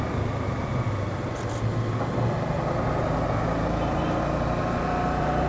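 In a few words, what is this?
motorcycle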